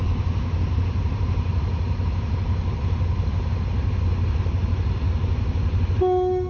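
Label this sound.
train horn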